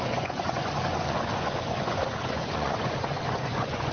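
Torrential rain pouring down in a steady, heavy rush, heard from inside a parked auto-rickshaw.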